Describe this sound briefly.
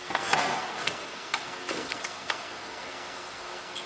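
Pneumatic impact wrench rattling in several short bursts as it runs bolts down on a motorcycle frame.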